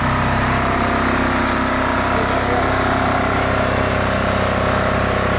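Small single-cylinder diesel engine of a portable band sawmill running steadily as the saw head works a pass through the timber.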